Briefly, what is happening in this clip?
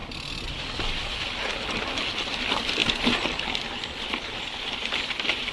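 Mountain bike rolling along a dirt singletrack: a steady rush of tyre and trail noise, with small irregular rattles and knocks from the bike over the rough ground.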